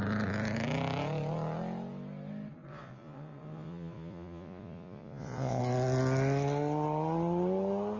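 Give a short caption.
Rally car engine held at high revs.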